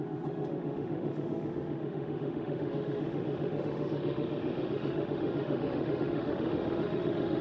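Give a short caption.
Train approaching and running through at speed. A low, steady engine drone with a higher whine builds up.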